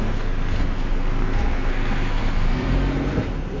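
Steady low rumble of road and engine noise heard from inside a car as it drives.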